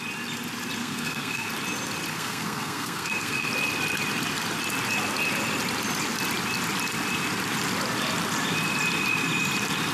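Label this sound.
rain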